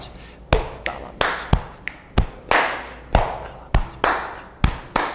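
Body percussion: a man slapping his chest with one hand, snapping his fingers and clapping his hands in a steady repeating rhythm of sharp separate strikes, about two to three a second, following a chest–snap–clap pattern.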